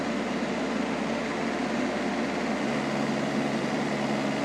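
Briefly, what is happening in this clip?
Green Machine 636 compact street sweeper running, with a strong steady whine over the engine.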